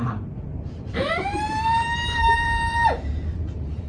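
A single high-pitched wail that rises quickly, holds one steady pitch for about two seconds, then drops sharply and cuts off, over a low background hum.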